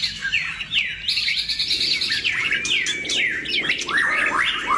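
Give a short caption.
Several white-rumped shamas singing at once: a dense, unbroken overlap of fast chirps, whistles and gliding notes.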